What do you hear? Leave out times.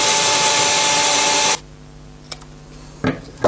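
An electric drill with a small twist bit drills a hole through a gilded bauble ornament: the motor spins up with a rising whine.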